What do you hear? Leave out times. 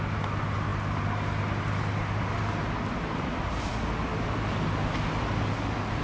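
Steady outdoor city ambience: a low, continuous traffic rumble.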